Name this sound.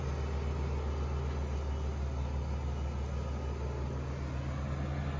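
tractor engine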